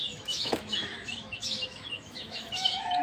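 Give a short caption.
Young chickens peeping constantly, many short high chirps overlapping and falling in pitch.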